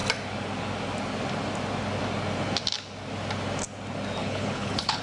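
A few light clicks and taps of hands handling the spa blower motor's wiring and brush assembly, over a steady background hum.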